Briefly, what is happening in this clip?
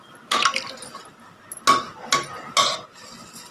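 Metal spoon stirring watery chickpea curry in a metal pot, the liquid swishing as the spoon scrapes and clinks against the pot.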